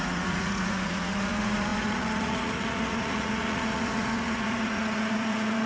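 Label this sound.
stump grinder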